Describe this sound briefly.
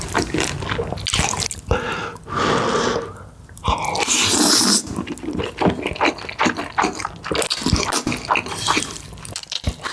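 Close-miked eating sounds: chewing and biting into a roasted chicken leg, with wet smacking and crunching.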